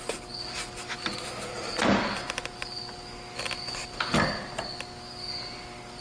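Wooden gearwork and impulse mechanism of a weight-driven wooden kinetic sculpture running: two loud wooden clacks a little over two seconds apart, with lighter clicks between them. Under them a faint high chirp repeats about twice a second.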